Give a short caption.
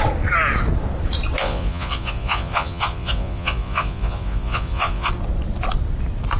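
Fishing tackle during a cast and retrieve.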